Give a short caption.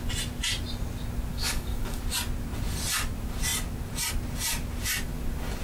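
Stiff bristle brush stroking and dabbing oil paint onto a stretched canvas.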